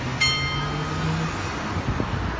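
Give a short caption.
Little Ben clock tower's bell striking twelve noon.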